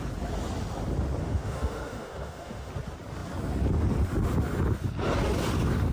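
Wind buffeting the microphone of a skier's camera on a downhill run, over the hiss of skis sliding on snow. The hiss swells louder about five seconds in.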